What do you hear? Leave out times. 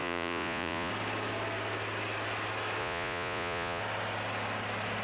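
Caterpillar wheel loader's heavy diesel engine running steadily under load while it pushes chopped maize silage.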